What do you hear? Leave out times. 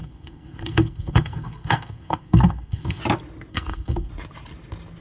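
Irregular light clicks, taps and paper rustles of hands handling a red rubber stamp, its clear plastic case and sheets of cardstock on a craft mat.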